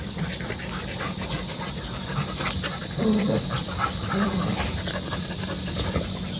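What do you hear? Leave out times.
Jindo dogs panting.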